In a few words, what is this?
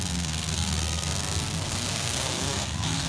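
car engine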